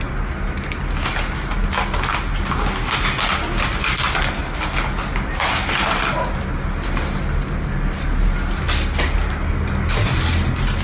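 Chocolate bar wrapper crinkling and rustling as it is handled and opened, in irregular crackles.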